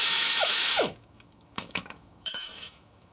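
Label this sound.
air ratchet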